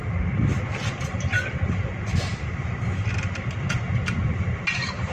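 Steady low engine rumble inside a passenger cabin, with scattered light clicks and one sharp knock near the end.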